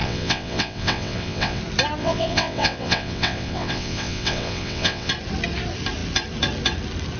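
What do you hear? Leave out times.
Metal spatula tapping and scraping on a hot flat griddle in quick clusters of sharp clicks while the potato masala is spread on a dosa, over a steady sizzle of the dosa frying.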